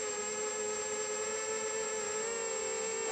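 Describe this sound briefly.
Brushless motors and propellers of an FPV260 quadcopter whining steadily in flight, heard close up from its onboard camera, the pitch swelling and easing slightly as the throttle changes.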